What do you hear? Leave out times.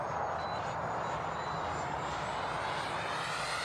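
Freewing F-18 90 mm electric ducted fan jet flying past, a high fan whine over rushing air.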